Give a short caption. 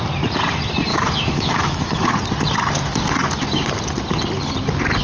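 Hoofbeats of a horse cantering on a sand arena, a steady run of dull thuds.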